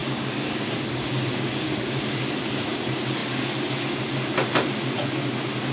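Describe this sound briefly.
Steady cooking noise with a low hum from beef and choysum stir-frying in a wok over a gas burner.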